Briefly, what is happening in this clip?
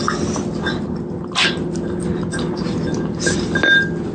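Shiba Inu eating from a dish: chewing, with sharp clinks against the dish every so often.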